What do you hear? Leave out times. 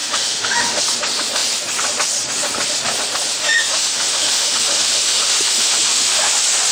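Miniature steam locomotive under way, heard close up from the train: a steady hiss of steam with many short ticks and beats running through it.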